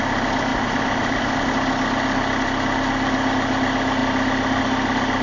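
Engine of a heavy yellow road vehicle idling, a loud, steady drone that does not change.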